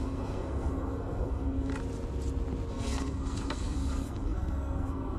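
Steady low rumble with a constant droning hum, machine-like, with a few light clicks and knocks about one and a half, three and three and a half seconds in.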